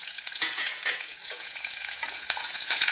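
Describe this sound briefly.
A tempering of dals, dried red chillies, green chilli and curry leaves sizzling and crackling in hot oil in a small non-stick pan, stirred with a wooden spatula.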